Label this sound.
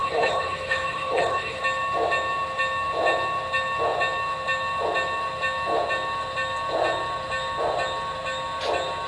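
model train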